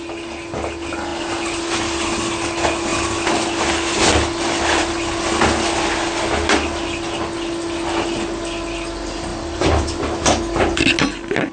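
Balterley Regent toilet's cistern refilling: a steady hiss of water with a single held whine from the fill valve, and a few short knocks and rustles of handling near the middle and just before the end.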